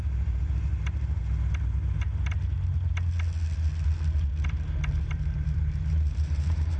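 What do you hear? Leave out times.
Viper SD4 light aircraft's piston engine droning steadily, heard inside the cockpit.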